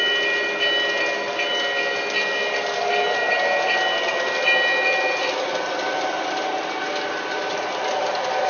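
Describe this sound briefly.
Model train running on a ceiling-shelf track.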